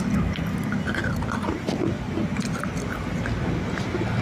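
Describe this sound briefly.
Biting and chewing pieces of baked red clay surai coated in wet red clay paste: scattered sharp crunches and cracks over moist chewing.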